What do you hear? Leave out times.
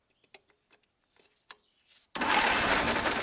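A Caterpillar pony motor, the small two-cylinder gasoline starting engine, is cranked over with its spark plugs out for a spark test.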